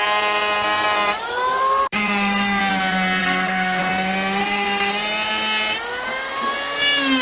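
Electric hand planer running as it shaves a solid lim (ironwood) slab, its motor whine sagging and recovering in pitch under the load of the cut. The sound drops out for an instant about one and a half seconds in.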